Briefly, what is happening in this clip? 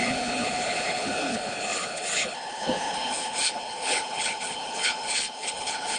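Wood lathe spinning a cherry-wood goblet blank while a hand-held turning tool cuts the stem.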